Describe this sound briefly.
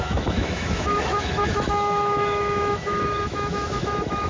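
A boat horn honking.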